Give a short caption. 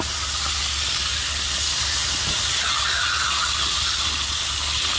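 Smoked back bacon frying in a pan over a wood fire: a steady sizzle with scattered small pops.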